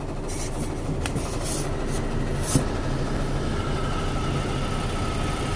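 Steady low hum of an electric egg incubator's fan running, with a few brief rustles in the first three seconds.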